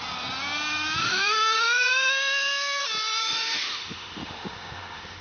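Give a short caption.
Traxxas Jato 3.3 RC truck's small two-stroke nitro engine revving hard in short rising bursts as the truck accelerates.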